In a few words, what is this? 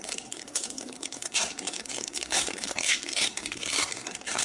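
booster pack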